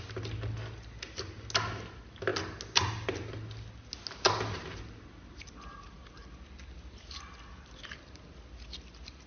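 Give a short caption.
Hands squeezing and stretching clear slime mixed with fruit slices and beads, giving sticky crackles and pops.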